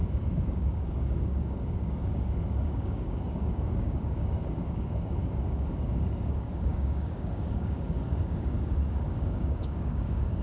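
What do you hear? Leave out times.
Steady low rumble of road and wind noise from a car moving at highway speed.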